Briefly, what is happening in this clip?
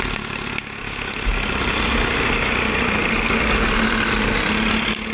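Racing go-kart engine at full throttle, heard on board.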